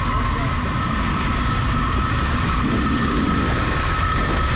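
Zipline trolley running fast down the steel cable, its pulleys giving a steady whine that climbs slightly in pitch at first, over heavy wind noise rumbling on the microphone.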